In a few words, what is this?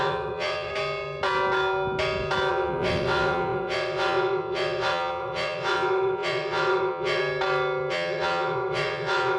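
church bell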